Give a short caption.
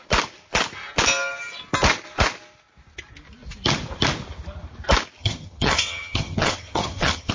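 A 1911 single-stack pistol firing about two dozen shots in quick pairs and strings with short pauses, the ringing of hit steel targets following several of the shots.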